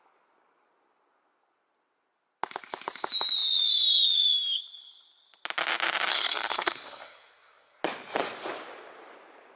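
A "Whistling Dixie" 500 g fireworks cake firing. After a quiet start, a shot goes up with a loud screaming whistle that falls slightly in pitch for about two seconds, with crackling. A noisy crackling burst follows, then two sharp bangs about half a second apart, and crackle fades away near the end.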